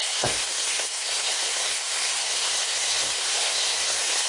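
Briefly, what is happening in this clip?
Slices of pork sizzling steadily on a hot tabletop barbecue grill plate: an even hiss of fat and juices frying.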